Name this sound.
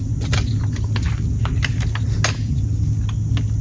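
camp table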